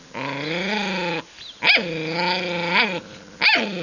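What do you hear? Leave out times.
Tosa puppies growling in play while tugging on a toy: a run of long, drawn-out growls.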